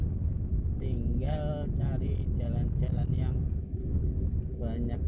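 Steady low rumble of a car's engine and tyres on the road, heard from inside the cabin while the car drives along. Voices talk over it in three short stretches.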